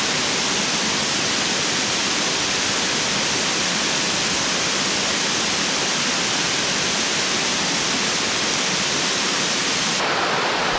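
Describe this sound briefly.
Steady, even rush of a mountain stream's cascades.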